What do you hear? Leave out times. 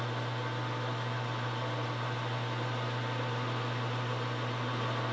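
Metal lathe running steadily with a low motor hum.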